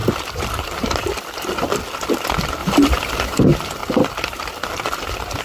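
Light drizzle pattering on the sea surface and the wooden boat, a steady fine hiss with scattered small ticks. Two short thumps come a little past the middle.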